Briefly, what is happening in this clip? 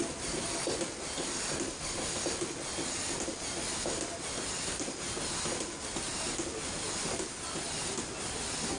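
Small Lego Power Functions electric motor whirring steadily through its gear train as a Lego Technic four-legged walking robot runs.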